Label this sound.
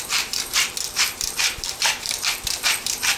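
salt grinder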